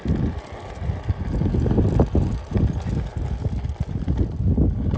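Wind buffeting the phone's microphone while riding a Onewheel over pavement: a loud, uneven low rumble that swells and dips.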